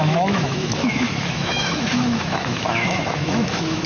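People talking in the background, with a few short high-pitched calls from a baby long-tailed macaque.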